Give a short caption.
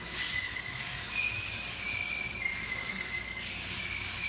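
Loud hiss of escaping air with a thin, high whistling tone.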